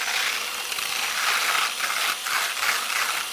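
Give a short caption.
Cordless USB-rechargeable hand mixer running, its whisk churning milk in a bowl, the level rising and falling unevenly as the whisk moves.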